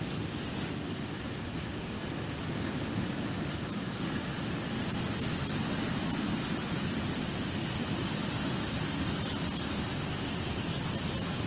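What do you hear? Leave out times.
Freight train of covered hopper wagons rolling past, a steady, loud, continuous rumble of steel wheels on the rails.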